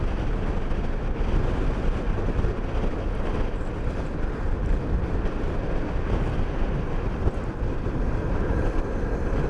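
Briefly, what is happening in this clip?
Yamaha NMAX 155 scooter's single-cylinder engine running at a steady cruise, under heavy, even wind rush on the microphone.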